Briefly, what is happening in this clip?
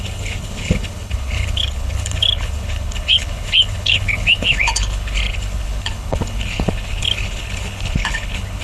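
Birds chirping in short, scattered calls.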